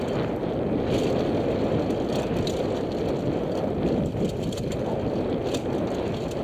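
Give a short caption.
Mountain bike ridden down a dirt trail: steady tyre noise on dirt and fallen leaves, with chain and frame rattling over bumps.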